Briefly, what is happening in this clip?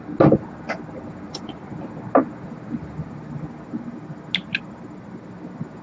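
Small scattered clicks and taps of a rebuildable vape atomizer and mod being handled and capped, about ten in all, some in quick pairs.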